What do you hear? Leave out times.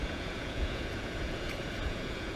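Steady rushing of river water pouring over a weir and through rapids.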